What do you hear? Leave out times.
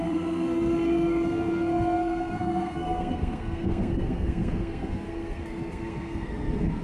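Newag Impuls electric multiple unit pulling away from a platform, its traction inverters whining in several tones that climb slowly in pitch as it accelerates, over a steady lower hum. A couple of dull knocks come from the wheels on the track.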